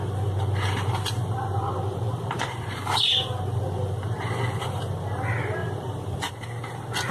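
A steady low hum with two sharp knocks about two and a half and six and a half seconds in, and a short bird call between them, near the middle.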